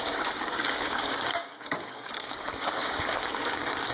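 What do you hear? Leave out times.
Pot of chicken curry in coconut cream and water simmering with a steady bubbling hiss, with scattered small knocks and plops as chunks of potato and carrot are dropped in by hand.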